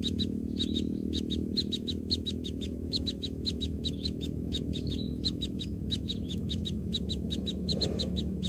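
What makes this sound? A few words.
nestling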